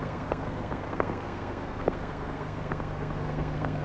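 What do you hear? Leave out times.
Old black-and-white film soundtrack with no dialogue: a steady hiss and low hum, broken by scattered clicks and crackles.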